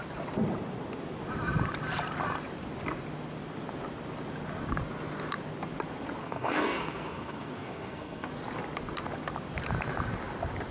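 Water lapping against a small fishing boat's hull on choppy water, with scattered light knocks and clicks, a faint steady hum, and a louder swish about two-thirds of the way through.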